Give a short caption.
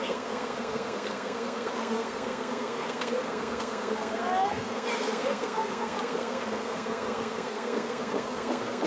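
Honeybees buzzing in a steady hum around an open hive as its frames are lifted out and inspected.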